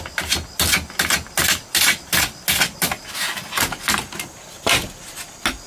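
A large knife cutting and splitting bamboo strips in quick, sharp cracks, about three a second. The strokes ease off near the end, with one heavier strike just before they stop.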